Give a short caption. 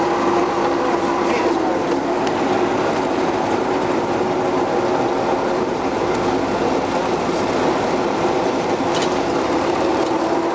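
Lxd2 narrow-gauge diesel-hydraulic locomotive's engine running steadily as the locomotive rolls slowly, heard close beside its engine-compartment louvres. Its steady hum holds one pitch throughout.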